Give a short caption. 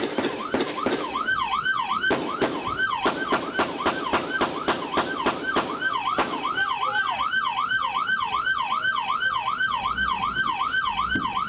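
Police siren on a rapid yelp, its pitch sweeping up and down quickly over and over, with scattered clicks and knocks.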